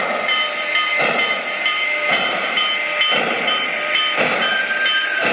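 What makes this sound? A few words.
model train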